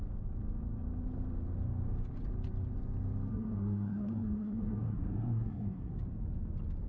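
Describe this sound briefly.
2017 Ford Raptor's 3.5-litre twin-turbo V6 running under changing throttle while the truck is driven off-road, heard from inside the cab.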